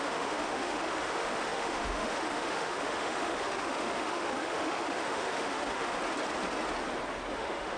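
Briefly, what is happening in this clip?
Flowing river water rushing steadily.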